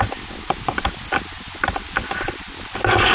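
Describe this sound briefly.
Wind rushing over an action camera's microphone during a paraglider flight, a steady low rumble broken by scattered knocks and rattles.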